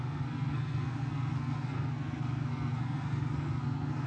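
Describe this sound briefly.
New Holland FX450 self-propelled forage harvester running steadily under load as it cuts and chops standing wheat for wholecrop silage, together with a New Holland tractor pulling the trailer alongside: a constant low machine drone that holds level throughout.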